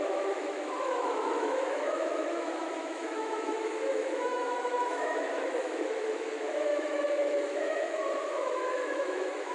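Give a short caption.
A choir singing a sustained hymn in many voices.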